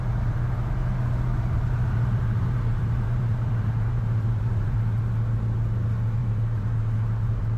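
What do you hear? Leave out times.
1966 Ford F100 pickup's 302 V8 running steadily at highway cruising speed, a low, even drone with road noise, heard from inside the cab.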